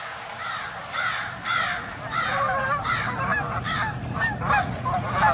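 A flock of geese honking: repeated short calls from about half a second in, coming faster and louder, with several overlapping near the end.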